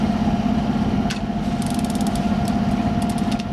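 Sailing yacht's inboard diesel engine running steadily under way, a constant low hum with a steady higher tone over it. A few short runs of rapid ticking cut in over it.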